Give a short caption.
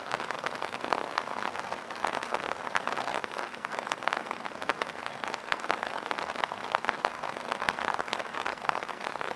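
Steady rain falling, a dense even patter of drops.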